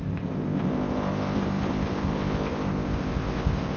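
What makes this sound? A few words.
jet engine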